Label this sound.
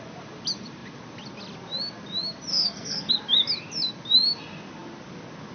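songbird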